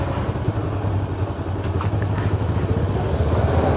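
Motorcycle engines running at low speed, a steady low rumble as the bikes roll slowly and pull up, with a slight swell near the end.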